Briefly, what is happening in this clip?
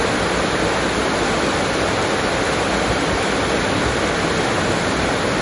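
Heavy tropical rain pouring down in a steady, even hiss.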